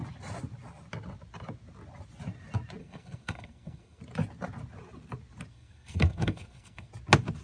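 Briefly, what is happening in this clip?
Plastic interior trim panel and rubber weather seal being pressed and tucked into place by hand with a pick: scattered clicks, creaks and knocks of hard plastic.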